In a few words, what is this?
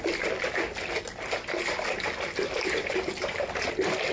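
liquid sloshing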